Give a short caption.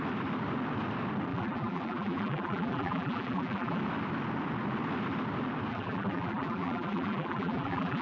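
Rocket launch engine noise: a dense, steady rushing rumble that cuts in abruptly and holds at an even level, with no distinct pitch or rhythm.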